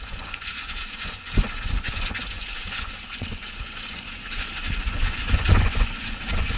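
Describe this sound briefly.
Mountain bike rolling fast over a dry, leaf-covered dirt trail: tyres crunching through the leaves, with a constant clatter of the chain and bike parts rattling over the bumps.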